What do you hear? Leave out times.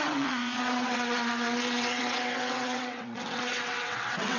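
Fiat 127 Sport rally and hillclimb cars' small four-cylinder engines revving hard over several separate passes. The engine note climbs as the car accelerates through the gears and drops with each shift and each lift for a corner.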